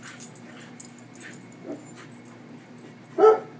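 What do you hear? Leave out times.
Two dogs, a German Shorthaired Pointer and a golden-coated dog, play-fighting.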